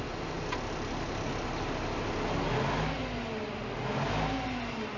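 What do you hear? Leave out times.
1986 GMC General dump truck's diesel engine revving up and down several times with the PTO engaged, driving the hydraulic pump that starts raising the dump bed.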